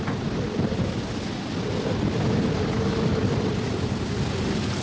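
Wind and sea rushing past a sailing ship under full sail as it cuts through the waves: a steady rushing noise that grows a little louder about two seconds in.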